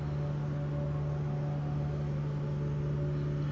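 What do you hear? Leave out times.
Steady low hum with a few overtones over a faint hiss.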